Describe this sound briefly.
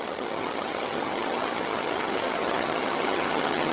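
A steady rushing, hiss-like noise with no pitch or rhythm, swelling evenly from faint to very loud over the whole stretch.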